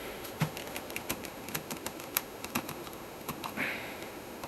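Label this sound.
pliers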